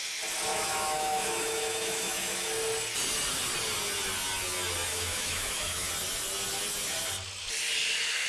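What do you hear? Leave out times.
Angle grinder with a cutting disc cutting through the lid of a rusty metal barrel: a steady whine with a grinding hiss.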